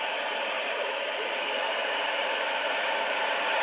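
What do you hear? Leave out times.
Shortwave receiver's loudspeaker giving a steady, muffled static hiss in AM mode on 6070 kHz, the CFRX Toronto signal barely standing out from the noise.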